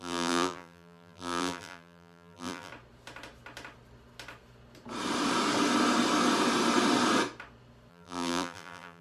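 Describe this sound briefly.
Boombox radio cutting in and out.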